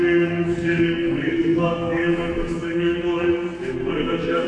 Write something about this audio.
A Sunday in an orthodox church in the south of Russia. Singing, praying, noise
ambience, church, prayer